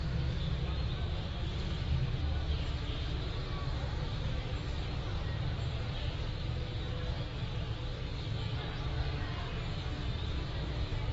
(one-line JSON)
{"title": "福德祠, Fengyuan District - In front of the temple", "date": "2017-01-22 11:59:00", "description": "In front of the temple, Bird calls, Market cries", "latitude": "24.25", "longitude": "120.72", "altitude": "222", "timezone": "GMT+1"}